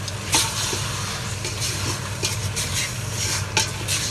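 Pork belly sizzling as it sears in hot oil in an aluminium pot, with small crackles throughout. A wooden spatula scrapes as it turns the meat, knocking against the pot about half a second in and again near the end.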